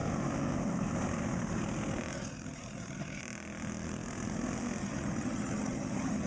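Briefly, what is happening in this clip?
Several racing go-kart engines running hard in a continuous, dense drone as the pack laps the dirt track.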